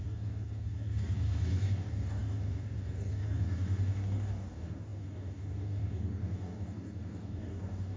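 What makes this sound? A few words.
truck engine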